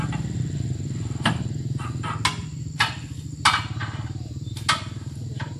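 Oil palm fruit bunches being loaded by hand onto a truck, landing with sharp knocks about six times at uneven intervals. Under them runs a steady low engine hum and a thin, steady high tone.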